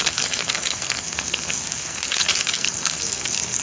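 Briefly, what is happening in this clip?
Fish fillet frying in hot oil in a mess tin, a steady sizzle with scattered pops.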